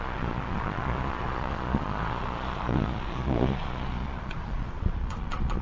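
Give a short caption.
Steady low vehicle hum, with a few sharp knocks scattered through it.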